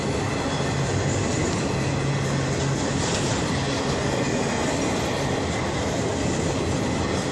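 A Florida East Coast Railway intermodal freight train's cars, loaded with highway trailers, rolling steadily past at cruising speed. Its wheels keep up a loud, steady noise on the rails.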